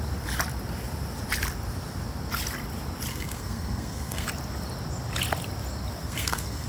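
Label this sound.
footsteps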